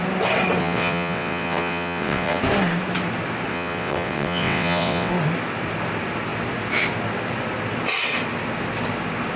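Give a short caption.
Sharp slaps and claps echoing in a large arena hall.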